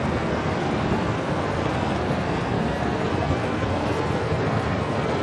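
Fast-flowing river water rushing in a loud, steady roar of noise.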